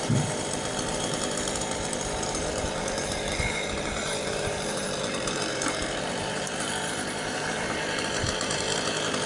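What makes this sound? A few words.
chainsaw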